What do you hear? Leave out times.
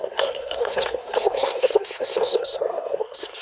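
Nestling songbirds begging for food.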